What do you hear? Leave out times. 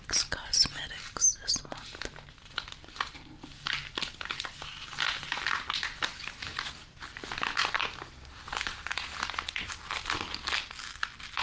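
Close-miked crinkling and tearing of packaging, in dense, irregular crackles throughout.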